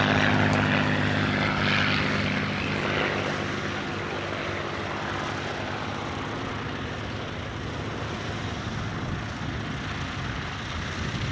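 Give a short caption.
Westland Lysander's Bristol Mercury nine-cylinder radial engine and propeller running at power.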